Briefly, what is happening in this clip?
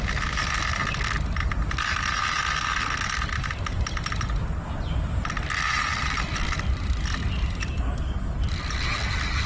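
Spinning reel being wound in bursts under the load of a hooked fish.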